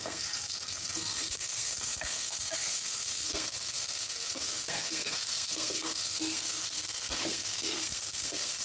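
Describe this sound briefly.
Garlic and onion sizzling in hot oil in a metal wok, with a steady hiss. A metal spatula scrapes and taps against the pan as the food is stirred, making many short clicks.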